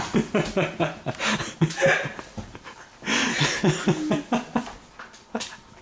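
A young woman laughing hard in quick repeated bursts, two bouts of giggling with a short breath between them, dying down near the end.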